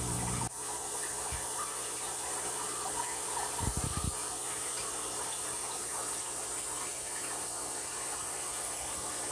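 Steady hiss of running water in an aquarium tank. A low hum cuts off suddenly about half a second in, and a few soft low thumps come around three and a half seconds in.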